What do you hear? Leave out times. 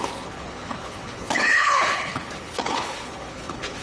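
Tennis rally.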